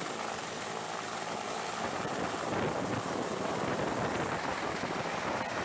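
Bell 212 helicopter running loud at close range, its twin turbine engines and two-blade main rotor going steadily, with a steady high turbine whine over the rotor noise.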